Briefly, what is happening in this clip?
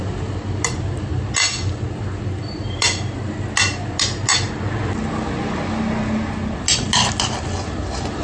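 A metal spoon clinking and knocking against a pan as cooked rice is tipped in and stirred, in a dozen or so sharp strikes, some in quick runs of two or three, over a steady low hum.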